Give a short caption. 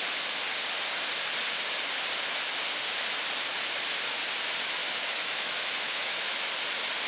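Multnomah Falls pouring over its rocky lip: a loud, steady rush of falling water that does not change.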